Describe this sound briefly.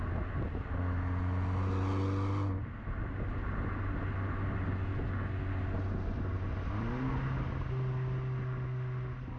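Exhaust of an Audi TT 8S 2.0 TFSI turbocharged four-cylinder, heard from the rear of the car while driving.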